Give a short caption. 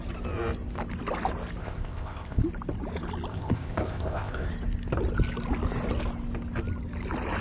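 Kayak on the river.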